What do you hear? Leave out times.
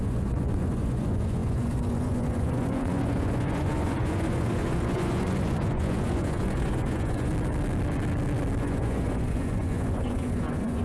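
Kawasaki Ninja ZX-6R inline-four engine pulling hard.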